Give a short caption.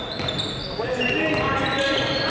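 Basketball game in a gym: a ball bouncing on the hardwood floor and players' and spectators' voices echoing around the hall.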